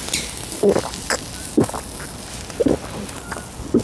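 A man gulping down a shot of soju close to his clothing microphone: a few short swallowing sounds about a second apart.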